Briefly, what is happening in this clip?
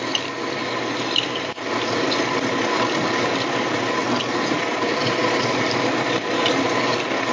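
Wood lathe running with a spinning walnut blank while a turning tool cuts and scrapes the wood, a steady motor hum under a rough hiss of cutting.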